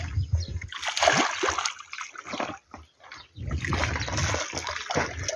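A hooked black bass thrashing and splashing at the water's surface close to the bank as it is reeled in, in irregular bursts, with a low rumble in the second half.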